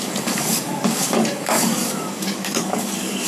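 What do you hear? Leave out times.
Spoon stirring thick, wet batter in a stainless steel bowl: irregular clicks and taps of the spoon against the side of the bowl, over a steady low hum.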